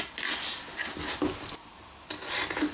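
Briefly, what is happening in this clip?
A product box and its packaging being handled and opened by hand: scattered taps, scrapes and short rustles of cardboard and plastic at irregular intervals.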